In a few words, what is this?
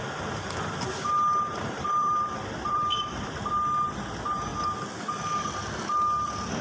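reversing alarm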